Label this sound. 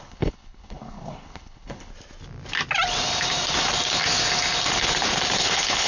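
vacuum cleaner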